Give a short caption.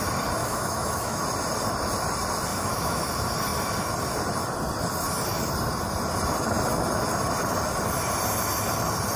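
Gas blowtorch flame blowing steadily into a small can forge, a continuous even hiss that does not change.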